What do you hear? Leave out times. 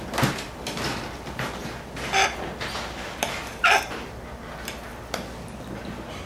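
Household things handled by hand.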